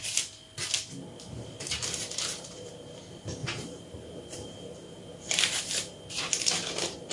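Baking parchment on a tray crinkling and rustling faintly in short scratchy bursts, about seven of them, as pieces of bread dough are set down and shifted on it.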